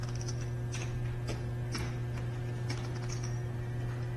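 Clay poker chips clicking lightly and irregularly as a player handles a short stack, some clicks in quick little runs, over a steady low hum.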